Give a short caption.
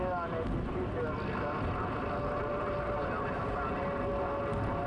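Steady road and engine noise inside a car cabin at highway speed. Faint wavering tones and warbles sit over it.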